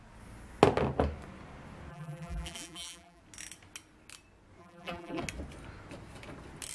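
Hand tools being handled on the car's plastic scuttle panel: a loud knock about half a second in, then scattered metallic clicks and knocks as water pump pliers are set down by the wiper arm nuts, and a short hiss near the end.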